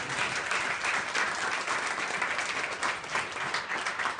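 A room of seated guests applauding: many hands clapping together.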